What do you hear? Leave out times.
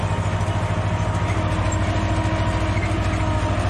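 Farm tractor's diesel engine running steadily as the tractor drives across a tilled field, heard close to the engine.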